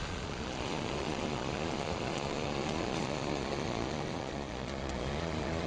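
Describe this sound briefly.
Steady outdoor street noise of slow, queued road traffic, with wind rumbling on the microphone.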